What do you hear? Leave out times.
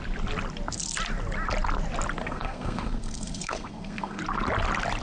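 Stand-up paddle strokes on calm water.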